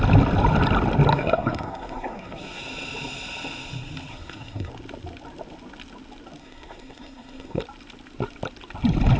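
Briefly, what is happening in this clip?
A scuba diver breathing through a regulator, picked up by the underwater camera.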